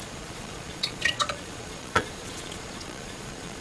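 A few faint drips of hot sugar syrup falling into a glass canning jar of sliced peaches just after filling: light ticks about a second in and one sharper tick a second later, over a quiet background hiss.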